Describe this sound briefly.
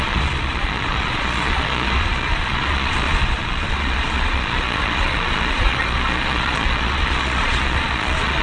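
Airbus A220 taxiing on its Pratt & Whitney PW1500G geared turbofans, a steady rumble with a deep low end.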